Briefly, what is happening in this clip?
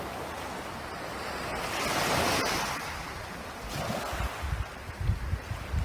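Small, calm-sea waves washing onto a pebble and coral-rubble beach.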